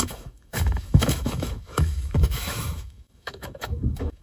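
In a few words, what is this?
car engine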